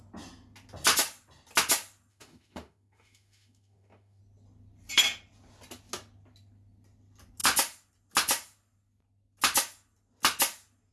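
Einhell pneumatic nailer-stapler firing nails into a wooden frame with sharp, gun-like shots, about seven in all, mostly in pairs less than a second apart. Each pair nails a joint of the frame.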